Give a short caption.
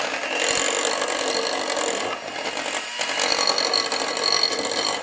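Electric hand mixer with twin wire beaters beating an egg into creamed butter in a glass bowl.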